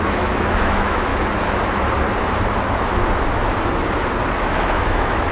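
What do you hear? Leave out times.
Steady traffic noise from a busy multi-lane freeway, with many cars passing at speed.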